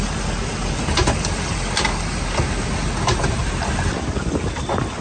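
Low steady rumble of a boat at sea, with wind on the microphone, broken by a few sharp knocks; the loudest comes a little over one and a half seconds in.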